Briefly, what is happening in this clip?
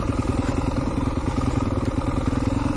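Enduro dirt bike engine running at a steady pitch.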